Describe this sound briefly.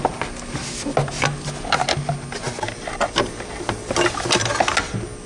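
Handling noise from a rubber intercooler hose and its coupler being pushed and twisted onto a metal intercooler pipe by gloved hands: irregular clicks, knocks and rubbing of rubber, glove and metal, with no engine running.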